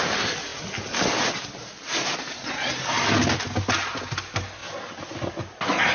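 Irregular scraping, scuffing and clothing rustle from someone clambering in through a window opening, with a few sharp knocks against the frame and sill.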